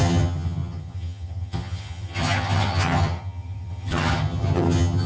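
Freezer door or drawer opened and shut while a chilled wine glass is taken out, heard as knocks and rustling in three short bursts.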